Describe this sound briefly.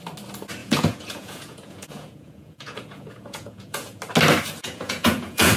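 Plastic laundry jugs and a plastic laundry basket being handled: a series of clunks and knocks as jugs are set down and the basket's lid is shut.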